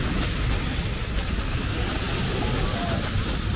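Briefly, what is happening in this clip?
Sea surf washing on a beach, a steady rush, with wind buffeting the microphone as a low rumble.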